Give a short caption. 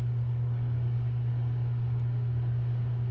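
A steady low machine hum with a faint hiss behind it.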